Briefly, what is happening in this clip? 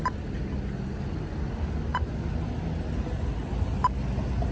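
Steady rumble of road traffic, cars queued and moving in peak hour.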